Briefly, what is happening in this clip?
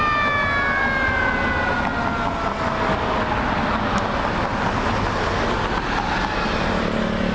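Fire engine's Federal Q mechanical siren winding down.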